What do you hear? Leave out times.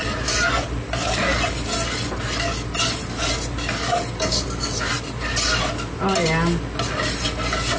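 Wire whisk stirring a thick milk gravy in a stainless steel saucepan, its wires clicking and scraping against the pan in quick, irregular strokes, with the gravy sizzling in the pan.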